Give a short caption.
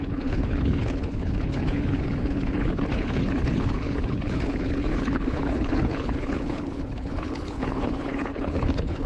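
Mountain bike riding fast down dirt singletrack: knobby tyres rolling and chattering over the trail and the bike rattling with many small knocks, under steady wind rumble on the camera microphone and a steady hum.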